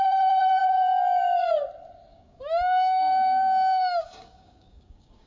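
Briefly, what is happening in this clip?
Conch shell (shankha) blown at a Hindu puja.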